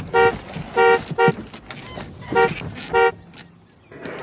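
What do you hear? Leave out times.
Car horn honking in seven short, irregularly spaced blasts.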